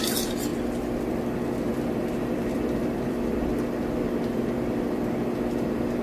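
A metal spoon clinks sharply once against a steel plate just after the start while filling is spooned out, followed by a steady low hum with a few faint scrapes of the spoon on the plate.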